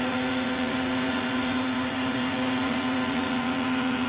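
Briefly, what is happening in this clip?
Vacuum excavator truck's engine and suction blower running steadily at full load while drawing gravel up a long hose: a loud, even drone with several held tones over a rushing hiss.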